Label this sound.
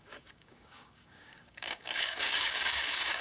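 drill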